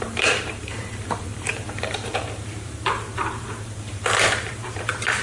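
Scattered light knocks and clicks of toy plastic pieces being handled: pretend food set into small plastic pots on a toy stove, and plastic lids put on them. The louder knocks come about four seconds in and near the end, over a low steady hum.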